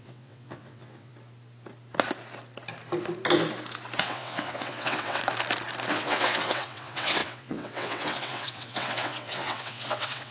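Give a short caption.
Wrappers of 2009 Upper Deck Champs hockey card packs crinkling and tearing as they are opened by hand, with the cards handled between them.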